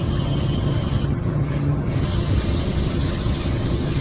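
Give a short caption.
Airbrush spraying paint: a steady high hiss of air coming in four long bursts, with short breaks as the trigger is let go.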